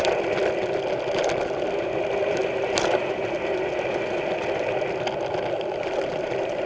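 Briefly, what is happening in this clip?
Mountain bike coasting: the rear freewheel hub buzzing steadily, with scattered knocks and rattles as the bike rides over bumps.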